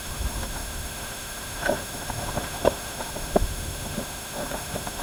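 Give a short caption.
River Wharfe in flood, running past the bank with faint, irregular lapping and gurgling over a low rumble.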